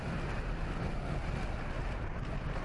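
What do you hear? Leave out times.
Airflow rushing over an onboard camera on an RC slope glider gliding with its motor off: loud, steady wind noise, heavy in the low end, with faint wavering whistle-like tones.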